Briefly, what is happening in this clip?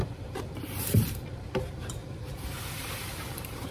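Kitchen handling sounds: stainless steel pot and utensils knocking and clinking.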